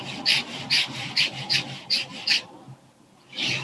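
Black Sharpie marker tip flicked quickly across paper, drawing pine-needle lines: about seven short scratchy strokes a little under half a second apart, then a longer rub near the end.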